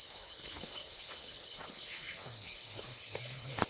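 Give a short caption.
Steady, high-pitched insect chorus, with scattered footsteps on earth and stone close by.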